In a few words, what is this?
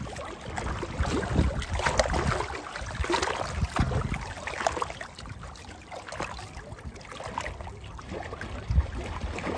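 lake waves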